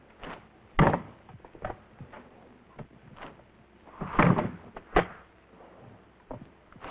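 Irregular wooden knocks and thumps of a hand screen-printing frame being set down and shifted on a long fabric-printing table. The loudest pair come about four and four and a half seconds in.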